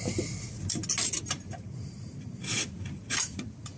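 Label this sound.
hand saw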